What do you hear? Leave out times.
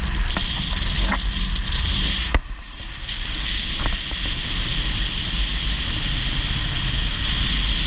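Single-engine light aircraft's propeller engine droning inside the cabin, with wind rushing past the open door.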